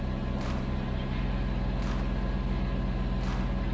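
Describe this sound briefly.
Kubota BX23s compact tractor's three-cylinder diesel engine running steadily while powering the backhoe.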